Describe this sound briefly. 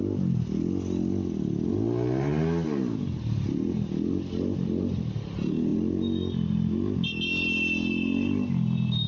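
Single-cylinder TVS Apache RTR 160 motorcycle with an aftermarket exhaust being ridden, its engine revving up and dropping back again and again.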